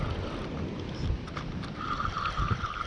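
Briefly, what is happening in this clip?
Penn Slammer spinning reel whirring in several spells while a hooked jack is fought on the line, over a steady rumble of wind and surf.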